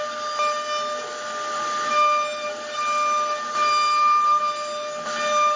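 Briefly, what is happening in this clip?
CNC router spindle running with a steady high-pitched whine over a hiss, its bit cutting a relief pattern into a wooden door panel; the level wavers slightly as the cut goes on.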